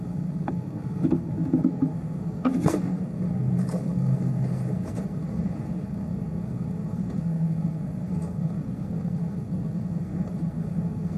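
Steady low hum of background noise, with a few sharp knocks and scrapes about one and a half to two and a half seconds in as an eastern screech owl shifts about in a wooden nest box.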